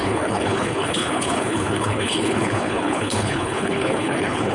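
Hands squishing and mixing rice with curry on clay plates, with soft wet eating sounds and a few faint clicks, over a steady low background hum.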